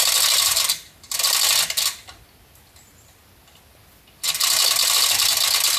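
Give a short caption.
Manual 2-ton chain fall (chain hoist) being worked in spurts.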